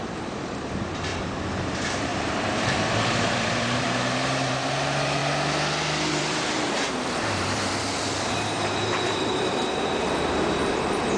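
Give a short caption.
Low-floor Alstom Citadis trams running close by on street track, with rolling wheel and motor noise over city traffic.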